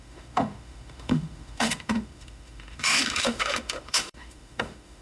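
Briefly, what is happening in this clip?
Door lock parts being handled and fitted by hand: scattered metal and plastic clicks, taps and rattles.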